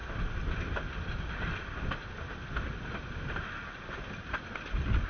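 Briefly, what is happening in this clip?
Narrow-gauge NA-class steam locomotive rolling slowly along the track: a low rumble with hiss and wind on the microphone, and a scattering of irregular sharp clicks and knocks from the running gear and rails.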